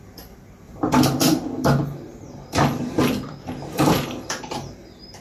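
Clacks and knocks from handling a hand-operated reloading press and brass 9mm cases, in several short clusters between about a half and four and a half seconds in.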